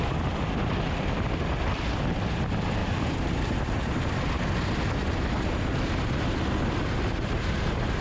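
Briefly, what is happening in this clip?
Sodi rental kart's engine running at racing speed, heard from an onboard action camera. Its pitch shifts up and down as the driver lifts and accelerates.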